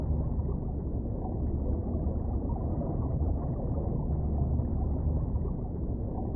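Steady, muffled low rumble of water as heard by an underwater camera, with nothing sharper above it.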